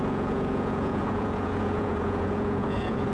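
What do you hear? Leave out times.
Car interior noise at steady motorway cruising speed: a steady engine and road drone with low hum tones, heard from inside the cabin.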